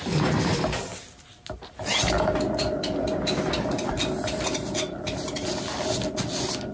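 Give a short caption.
A turntable spinning a freshly poured paint canvas, its bearings running with a steady rumble and faint hum.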